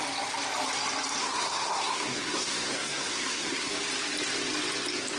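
Kitchen tap running into a small metal saucepan, the sound rising in pitch as it fills over the first two seconds or so; the water is then poured into a frying pan while the tap keeps running into the steel sink.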